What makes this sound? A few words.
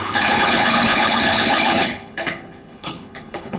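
coffee grinder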